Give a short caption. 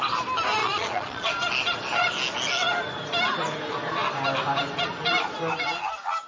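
A flock of flamingos calling continuously, with many nasal calls overlapping.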